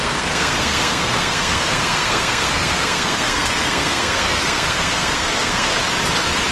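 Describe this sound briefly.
Steady summer rain falling, an even hiss, with a few faint sharp ticks.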